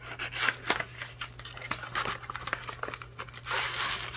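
Cardboard box parts being handled, with small scrapes and clicks, then a plastic wrapper crinkling as a bagged cable is pulled out, loudest about four seconds in.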